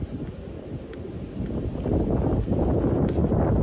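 Wind buffeting the microphone: an uneven low noise that grows louder over the last two seconds.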